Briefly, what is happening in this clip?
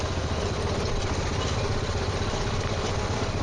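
Quad bike (ATV) engine running steadily under way on a rough trail, with scattered knocks and rattles as it rolls over the rocks.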